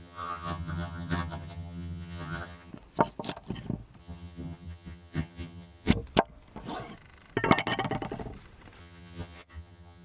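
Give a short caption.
Handling sounds of food being set out in a wicker basket: rustling and scraping with scattered clicks and clinks, as duck eggs are laid among fish and vegetables.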